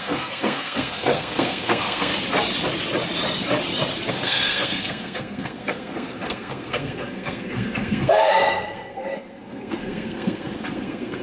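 Steam locomotive venting steam with a loud hiss over a quick rhythmic beat of exhaust as it pulls away. About eight seconds in comes a short whistle blast of about a second, the loudest sound, and after it the train rolls on more quietly.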